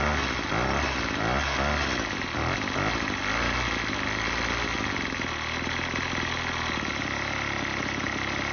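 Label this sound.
string trimmer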